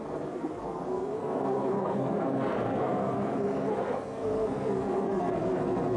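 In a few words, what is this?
guillotine shear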